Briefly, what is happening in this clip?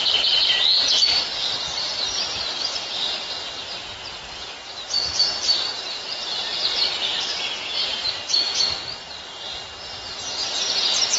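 Small songbirds singing in the forest.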